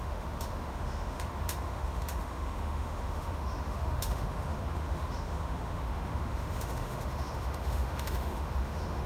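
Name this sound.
chirping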